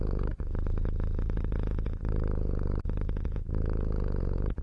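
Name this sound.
cat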